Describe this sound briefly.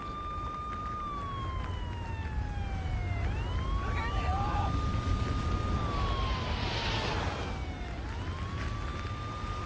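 Emergency vehicle siren wailing slowly.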